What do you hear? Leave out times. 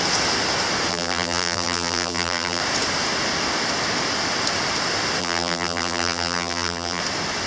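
A steady, even rushing noise with no distinct events, of the kind made by wind or running water.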